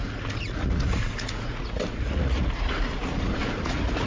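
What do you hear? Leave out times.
Mountain bike ride on a dirt trail: wind on the microphone and tyres rolling over the ground, with frequent knocks and rattles from the bike.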